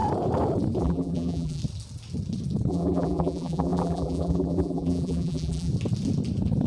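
Cyclone wind gusting hard against the microphone in loud surges that ease off briefly about two seconds in, with rain falling.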